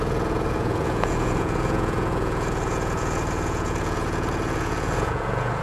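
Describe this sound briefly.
BAWAD long-tail outboard mud motor running steadily at working speed, driving a flat-bottomed boat through dense marsh grass. Its note dips briefly a few times as the load changes.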